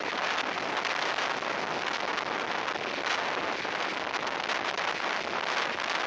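Hurricane winds gusting hard and buffeting the phone's microphone: a loud, rushing roar that surges and eases from gust to gust, with short sharp buffets.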